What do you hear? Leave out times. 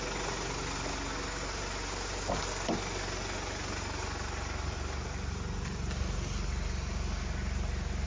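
Toyota 1KZ-TE 3.0-litre turbo-diesel four-cylinder idling steadily.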